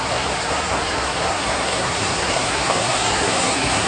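Fast mountain creek rushing over rocks: a steady, even rush of water.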